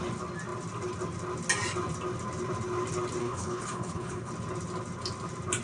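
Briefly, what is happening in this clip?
Spoon clinking lightly against a plate a few times.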